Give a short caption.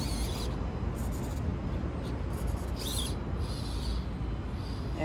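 Axial SCX24 micro rock crawler's small electric motor and gears whining in short bursts of throttle as it climbs over rocks and dirt, over a steady low rumble.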